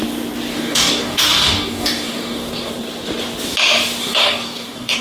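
Metal fork clinking against a ceramic bowl while someone eats, about five sharp clinks with the loudest about one and a half seconds in, over a faint steady hum.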